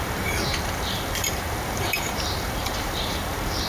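A single sharp clink of a fork against a plate about halfway through, with a couple of fainter clicks, over steady outdoor background noise.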